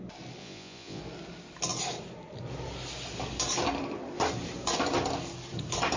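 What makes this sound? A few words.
spatula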